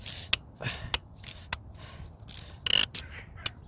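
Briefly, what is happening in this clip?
Ratchet wrench clicking in short, irregular strokes as it is worked back and forth on a seized glow plug.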